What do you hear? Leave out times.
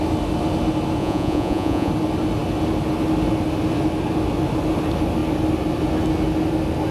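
Steady drone of a Boeing 737's CFM56 turbofan engines heard from inside the passenger cabin while climbing, an even rushing noise with a constant low hum running through it.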